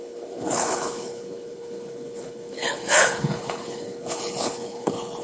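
A person's faint breaths, a few soft puffs, over quiet room tone with a faint steady hum, and a couple of light taps in the second half.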